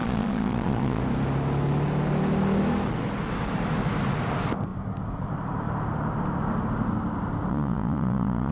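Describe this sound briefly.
Engines and exhausts of modified performance cars driving through a road tunnel, with road and wind noise, heard from inside one of the cars.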